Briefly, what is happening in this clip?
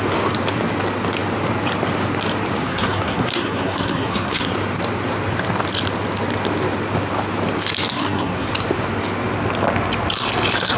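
Close-up eating sounds of a person eating rice and curry: chewing and mouth sounds with scattered sharp clicks and smacks, some in quick clusters, over a steady low hum.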